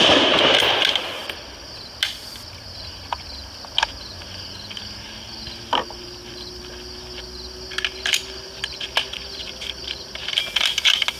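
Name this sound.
rifle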